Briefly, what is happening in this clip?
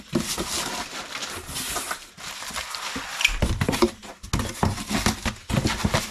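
Packing noises: a bubble-wrapped item being handled and settled into a cardboard shipping box.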